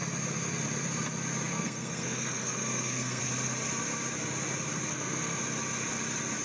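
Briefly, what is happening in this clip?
Diesel engine of a large wheeled Wirtgen WR soil stabilizer running steadily under load as it churns through a dirt roadbed with its mixing rotor.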